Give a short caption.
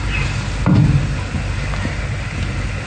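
Orange juice and water boiling in a pan, a steady bubbling hiss.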